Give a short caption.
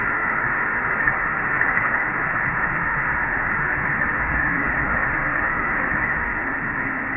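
Radio receiver static on an upper-sideband channel around 27.580 MHz: a steady hiss cut off above a narrow audio band, with no voice coming through.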